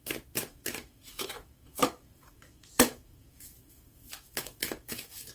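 Tarot cards being handled by hand: a run of light, irregular flicks and taps as cards are shuffled and drawn, with a sharper snap about two and a half seconds in as a card is laid down.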